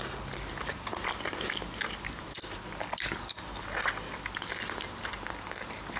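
Close-miked chewing of a chicken wing eaten by hand, with scattered wet smacks and sharp mouth clicks as the meat is bitten and sucked from the bone.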